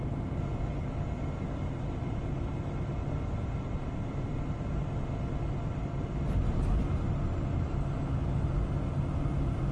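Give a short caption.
Inside the cab of a 2016 International LoneStar semi-truck: its diesel engine running steadily under load as the truck starts up a grade, with road and tyre rumble.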